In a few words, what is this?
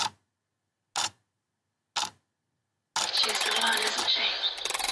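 ticking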